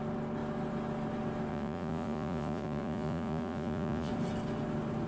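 Steady machine hum with several fixed tones, unchanging in pitch and level.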